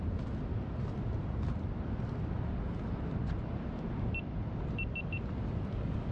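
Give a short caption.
Steady low outdoor rumble of wind on the microphone and surf.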